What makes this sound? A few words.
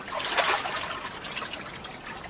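water splash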